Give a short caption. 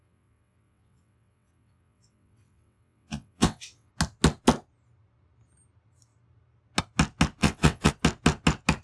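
Metal taps on a punch driving the roll pin that retains the firing pin into a Ruger 10/22 bolt.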